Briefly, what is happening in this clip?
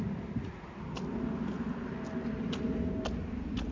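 Steady low outdoor rumble with a few sharp clicks scattered through it and a faint steady hum in parts.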